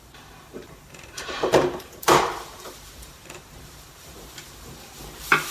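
Knocks and clicks of a rim nightlatch case being handled and fitted against the door: a short clatter about two seconds in, then the loudest, a single sharp knock, and one more click near the end.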